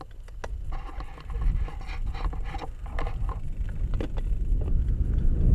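Mountain bike rolling downhill over grass and loose stones: scattered clicks and rattles from the bike and tyres, under a low wind rumble on the microphone that grows steadily as the bike picks up speed and is loudest near the end.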